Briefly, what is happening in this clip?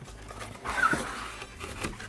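Cardboard box lid being worked open and lifted: scattered light clicks and scrapes of the cardboard flap.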